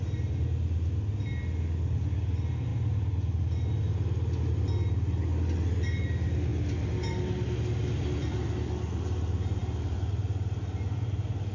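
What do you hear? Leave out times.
GE GEA-class diesel locomotive 4547 running as it hauls a passenger express past at low speed, a steady low rumble that grows louder as it draws close. Its bell rings faintly over the engine.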